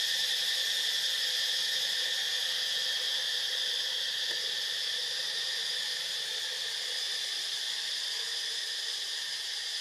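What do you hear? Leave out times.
Steady chorus of forest insects.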